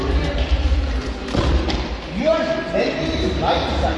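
A single sharp thump about one and a half seconds in, over men's voices talking in a large, echoing hall.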